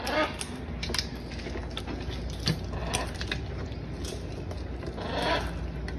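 Blue-and-yellow macaws feeding from a clear plastic tray of banana slices: scattered irregular clicks and taps of their beaks against the plastic, over a steady low rumble.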